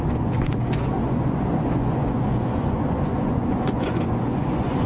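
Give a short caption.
Police squad car driving, its road and engine noise heard from inside the cabin as a steady rumble, with scattered light clicks and knocks.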